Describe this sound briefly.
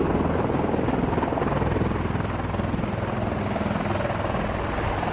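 MV-22 Osprey tiltrotor on the ground with its twin turboshaft engines running and proprotors turning: a steady, dense rumbling drone.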